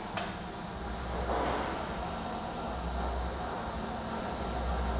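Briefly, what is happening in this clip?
Automatic wire straightening and cutting machine running: a steady mechanical drone with a low hum that grows slowly louder.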